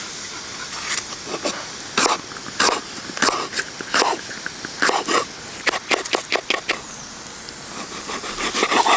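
Irregular sharp clicks and scrapes, about one a second, with a quicker cluster near the end.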